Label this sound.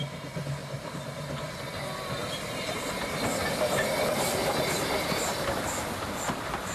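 steam train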